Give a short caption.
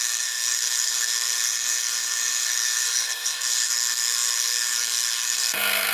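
Milling machine spindle driving a small end mill through a metal knife blank: a steady high whine with cutting noise.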